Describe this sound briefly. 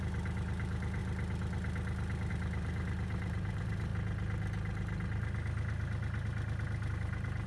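Kubota L3400 compact tractor's diesel engine running steadily, its note shifting slightly a couple of times as the front loader is worked.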